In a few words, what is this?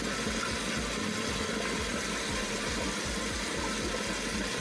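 faucet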